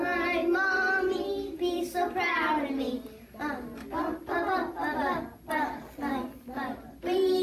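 A young child singing, in a high voice with some long held notes.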